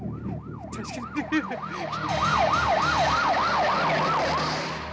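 Emergency-vehicle siren in a fast yelp, its pitch sweeping up and down about three times a second. It grows louder about two seconds in, with a rushing hiss under it, then fades near the end. A few short clicks come about one and a half seconds in.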